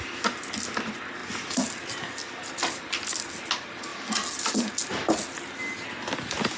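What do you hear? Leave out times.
Irregular light thumps and taps from a cat clambering on a sisal-wrapped cat tree and dropping to the carpeted floor.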